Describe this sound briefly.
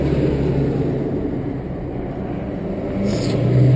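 Car engine heard from inside the cab, pulling away and accelerating.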